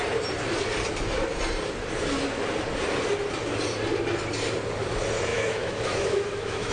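Freight train rolling past at speed, its wheels clacking over rail joints, with a wavering squeal from the wheels over a steady rumble.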